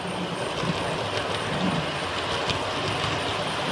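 Bemo model railway trains running on the layout track: a steady low rumble of the small electric motors and metal wheels rolling on the rails, with a few light clicks.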